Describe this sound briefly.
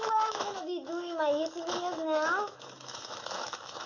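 Plastic packaging of a squishy toy crinkling and crackling in quick, irregular bursts as it is pulled open by hand.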